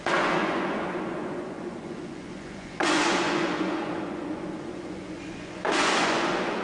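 Three sharp knocks about three seconds apart, each with a long echoing tail: thrown discs landing on a target board with holes and on the floor in a large, reverberant hall. A steady hiss runs underneath.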